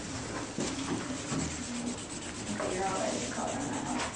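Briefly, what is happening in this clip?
Low classroom background noise: steady rubbing and rustling with small ticks, from papers and handling.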